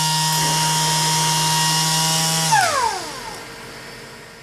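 A handheld pneumatic tool spins freely at a steady high speed with a whine and air hiss. A little under three seconds in it is released, and its pitch falls quickly as it winds down. After that only the much quieter steady hum of the Fiac rotary screw compressor is left.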